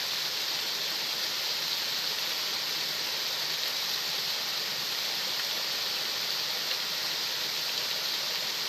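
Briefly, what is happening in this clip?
Shallow water running over stone steps in a rocky channel: a steady rushing splash with no let-up.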